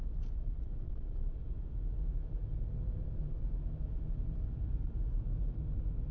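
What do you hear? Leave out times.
Steady low rumble of a car driving along a sealed road: engine and tyre noise, with no clear changes.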